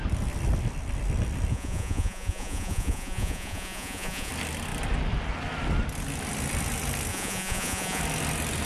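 Wind noise on the microphone over the sound of mountain-bike tyres rolling on a sandy dirt trail while riding along.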